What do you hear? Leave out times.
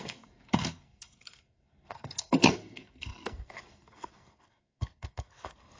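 Irregular clicks, taps and rattles of a die-cast toy ambulance being handled in the hands, its small door opened and shut.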